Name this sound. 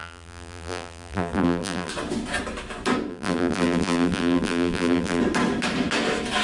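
mallet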